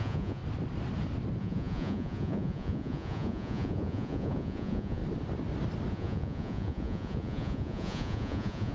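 Steady wind noise rumbling on a handheld camera's microphone, with street traffic noise underneath.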